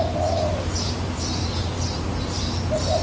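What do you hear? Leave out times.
Doves cooing.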